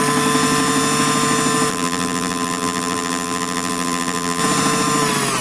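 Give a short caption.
Small belt-driven clockmaker's lathe running with a steady whine while a 1.1 mm drill bit, held in a hand pin vice, is fed into the spinning brass wheel's arbor to drill a hole for a new pivot.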